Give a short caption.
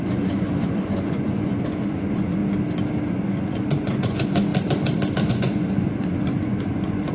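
Metal tools scraping through granular welding flux and working at the stuck slag on a fresh submerged-arc weld bead on a steel plate.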